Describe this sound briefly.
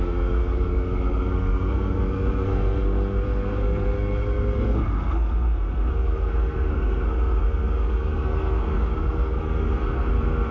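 A motor vehicle's engine running under way.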